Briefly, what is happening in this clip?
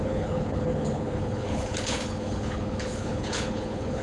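Running noise inside a Tokyo Metro 03 series VVVF-inverter electric train car under way.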